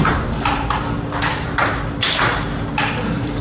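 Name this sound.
table tennis ball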